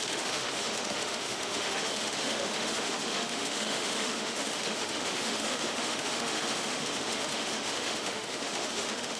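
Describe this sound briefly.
Heavy storm rain driving against a window pane: a loud, steady hiss with a dense patter of drops striking the glass.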